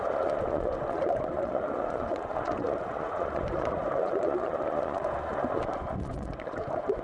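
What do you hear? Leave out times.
Muffled underwater noise picked up by a camera below the surface.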